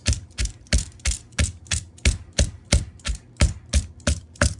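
Wooden pestle pounding fresh herbs and chili in a clay mortar: a steady run of dull thuds, about three strikes a second.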